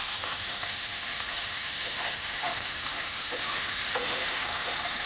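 Whole coriander seeds and dried red chillies frying in a little oil in a pan, a steady sizzle as they are stirred.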